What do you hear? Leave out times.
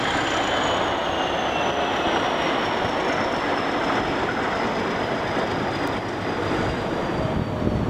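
Diesel shunting locomotive running slowly past, towing a dead electric suburban train: steady engine rumble and the steel wheels rolling, with a faint high whine that slowly falls in pitch.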